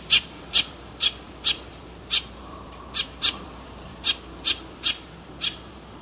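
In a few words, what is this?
bird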